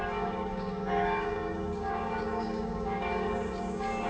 Montignac, Rue Du Calvaire, bees and bells
Montignac, France, 25 August 2008